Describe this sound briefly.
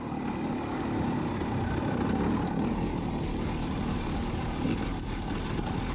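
A motor vehicle's engine running loud, its pitch rising and falling as it is revved.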